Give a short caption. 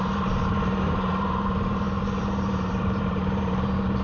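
Outboard motor running steadily at trolling speed, a constant hum over the rush of water churned up in the wake.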